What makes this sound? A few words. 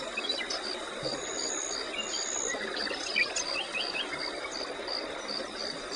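insects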